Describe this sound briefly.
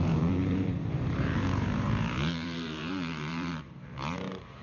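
Motocross dirt bike engine on the track, its revs rising and falling again and again as the throttle is opened and closed, with a few abrupt breaks between passes.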